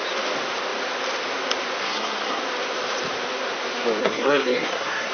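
Steady buzzing of a honeybee colony in an opened hive. In the last couple of seconds single bees buzz close by, their tone rising and falling in pitch.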